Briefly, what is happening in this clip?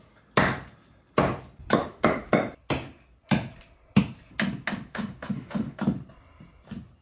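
Hand-forged Kent pattern axe chopping into a block of wood to carve it.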